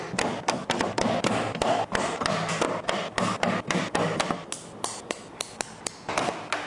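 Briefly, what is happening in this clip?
Plastic LEGO bricks clicking and snapping together as they are pressed into place, a rapid, continuous run of sharp clicks and taps.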